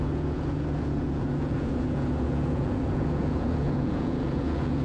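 Suzuki 350 four-stroke V6 outboard motors running steadily at cruising speed, with the rush of water from the boat's wake.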